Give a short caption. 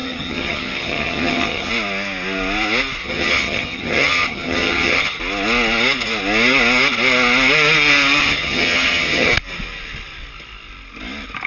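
Enduro motorcycle engine heard onboard, revving up and down over and over as the rider accelerates and backs off through the turns of a dirt course.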